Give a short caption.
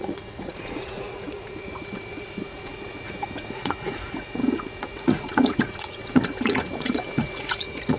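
Water in a bucket splashing and dripping, with HHO gas from the electrolysis cell bubbling up from a hose under the water.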